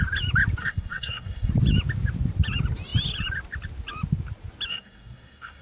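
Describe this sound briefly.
European bee-eaters calling as a flock: many short, overlapping calls, some as quick falling notes, with a few stretches of low rumble underneath.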